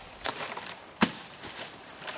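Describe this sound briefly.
Green coconuts falling from a palm and landing on dry leaves.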